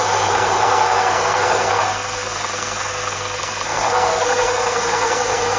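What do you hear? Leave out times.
Robert Sorby ProEdge belt linisher running with a steady motor hum.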